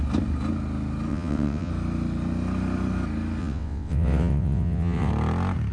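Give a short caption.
2019 Can-Am Renegade XXC 1000 ATV's Rotax V-twin engine running.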